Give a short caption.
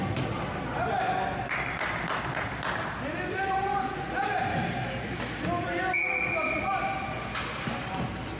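Ice hockey game heard from the stands of an indoor rink: spectators talking and shouting throughout.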